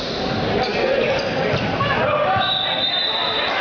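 Boys' volleyball rally in a reverberant school gym: the ball is struck a few times and sneakers squeak on the hardwood floor over players' calls and spectators' chatter. A steady high tone sounds for under a second about three seconds in.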